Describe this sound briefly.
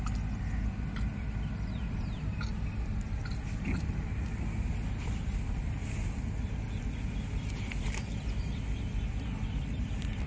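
Steady low rumble with a few faint ticks above it.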